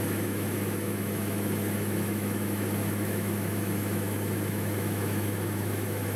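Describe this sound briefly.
Aircraft engines droning steadily in level flight, heard inside the cabin as a loud, even low hum with a steady tone above it.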